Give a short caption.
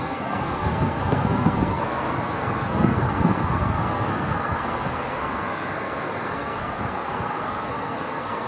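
Road traffic: cars driving around a roundabout on a wet road, engines and tyres.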